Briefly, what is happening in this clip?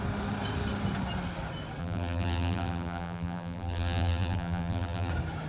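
Caterpillar D6R XL bulldozer's diesel engine running under working load.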